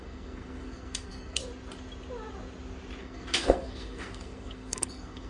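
Light plastic clicks and taps from a printer fuser unit's frame and hot roller being handled and fitted, the loudest a sharp clack about three and a half seconds in, over a steady low hum. A cat meows faintly about two seconds in.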